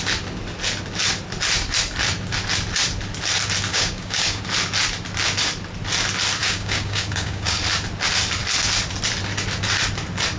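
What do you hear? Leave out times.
A plastic 5x5 speed cube being turned fast, a dense run of faint clicks and clacks.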